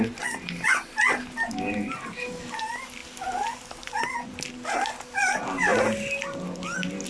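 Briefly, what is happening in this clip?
A three-week-old puppy lapping oatmeal porridge from a saucer, with wet clicking laps mixed with many short, high squeaks and whimpers.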